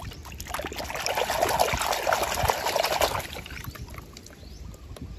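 A hand sloshing through muddy water in a plastic tub, splashing and trickling, loudest in the middle and then fading as a wet die-cast toy truck is lifted out dripping.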